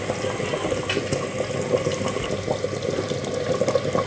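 Thin meat curry broth simmering in a clay pot, faint bubbling with small scattered pops over a low steady hum.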